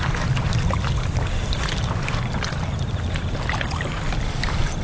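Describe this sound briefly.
Wind rumbling on the microphone.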